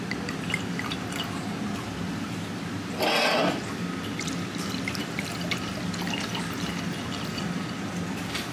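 Red wine poured from a bottle into a wine glass, trickling and dripping over a steady low hum, with a brief loud rush about three seconds in.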